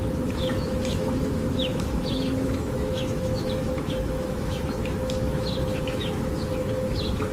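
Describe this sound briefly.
Small songbirds calling off and on in quick, high chirps, a steady scatter of short notes, over a faint steady hum.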